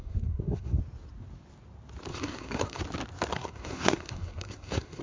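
A large feed sack being handled and turned, its sides crinkling and rustling in a dense crackle for the second half; a few low bumps come before that.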